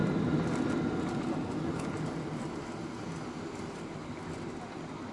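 Jet airliner's engine and airframe rumble heard inside the passenger cabin while taxiing after landing. It is a steady, low rumble that gets steadily quieter.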